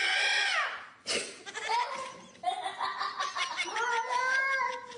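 A cat yowling at length: long, drawn-out calls that rise and fall in pitch, one ending about half a second in, another starting midway and a third beginning near the end, with a sharp knock after the first.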